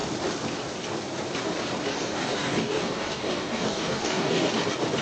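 BR Standard Class 9F steam locomotive moving slowly, heard from its footplate: a steady running clatter with faint clicks of the wheels over the rail joints.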